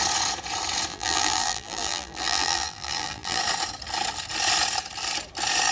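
A hand tool scraping metal in regular back-and-forth strokes, about one and a half a second, as in filing or hand-sanding truck bodywork.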